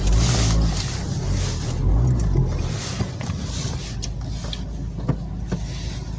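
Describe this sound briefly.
Dacia Sandero Stepway heard from inside the cabin, driving slowly over a rough track: a steady low engine and tyre rumble.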